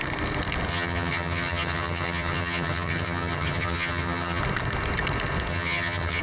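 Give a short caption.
Yamaha scooter engine running steadily at cruising speed on a wet road, with rumbling wind on the microphone and the hiss of tyres and rain spray.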